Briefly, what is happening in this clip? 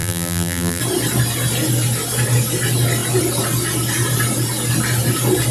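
Samsung top-loading washing machine filling: a stream of water pouring from the inlet into the drum and splashing onto the clothes, over a steady low machine hum.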